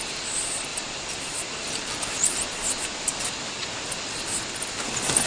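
White-lined sac-winged bats chirping: many short, very high squeaks, coming in a denser cluster near the end.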